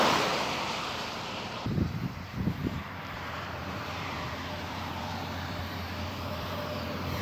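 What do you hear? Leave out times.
Highway traffic passing close by, with engine and tyre noise swelling and fading as vehicles go past one after another.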